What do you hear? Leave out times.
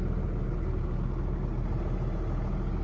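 Fendt 716 Vario tractor's six-cylinder diesel engine idling steadily at around 790 rpm.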